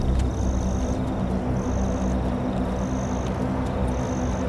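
Night insects chirping in regular high pulses, about one a second, with a second insect trilling steadily beneath them, over a low steady rumble.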